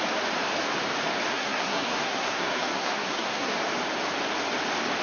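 Creek rapids: fast water rushing steadily over rocks in a shallow, rocky stream bed.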